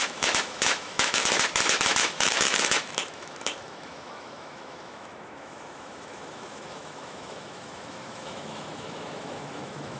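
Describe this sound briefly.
Phantom Fireworks Golden Pine Forest fountain firework hissing steadily as it sprays sparks.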